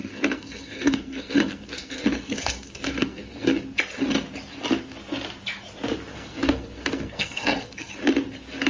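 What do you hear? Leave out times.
Thin ice being bitten, chewed and broken apart close to the microphone.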